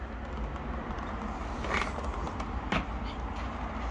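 Handling noise from hands working at the plastic intake filter housing in the trim compartment. A low steady rumble, with a light knock about one and a half seconds in and a sharp click about two and a half seconds in.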